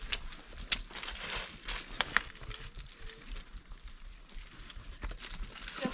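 Irregular rustling and crinkling with scattered sharp clicks.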